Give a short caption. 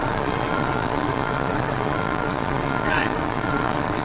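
Aerial ladder fire truck's engine running steadily while its backup alarm beeps at an even pace, a single repeated high tone, as the truck reverses slowly through a cone course.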